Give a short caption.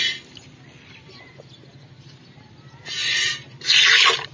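Squirts of milk from a hand-milked water buffalo's teat hitting a metal bucket, each squeeze a short hissing spurt. A few scattered squirts come first.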